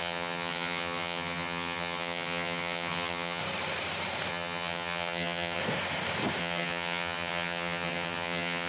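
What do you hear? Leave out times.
Fishing boat's engine running steadily under way, a low even drone, with rushing water and wind over it.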